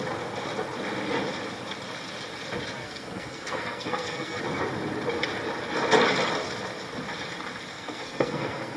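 High-reach demolition excavator's hydraulic crusher jaws breaking up a concrete tower, with broken concrete chunks falling and crashing down over a steady machine rumble. The loudest crash comes about five and a half seconds in, and a sharp knock follows about two seconds later.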